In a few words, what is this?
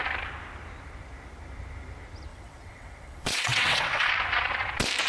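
rifle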